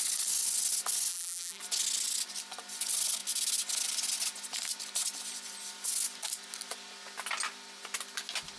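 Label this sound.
sanding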